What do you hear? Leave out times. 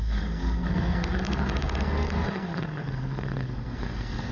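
Front-wheel-drive dirt-track race car's engine heard from inside the cockpit, running at speed with its pitch rising and falling as the driver gets on and off the throttle.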